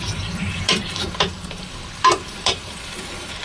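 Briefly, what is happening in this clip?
Metal spoon scraping and clinking against a stainless steel saucepan as chunks of potato and carrot are turned over and basted in hot oil.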